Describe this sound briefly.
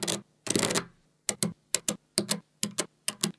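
Small neodymium magnet balls clicking as they snap onto a block built of magnet balls.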